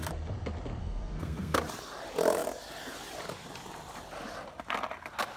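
Skateboard wheels rolling and grinding over a concrete bowl, with several sharp clacks of the board hitting the concrete, the loudest about two seconds in and a cluster of smaller ones near the end.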